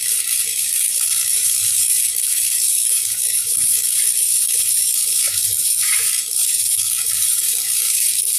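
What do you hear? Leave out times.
Stick-welding arc (shielded metal arc welding) crackling and sizzling steadily as a flange is welded onto a 3-inch steel pipe.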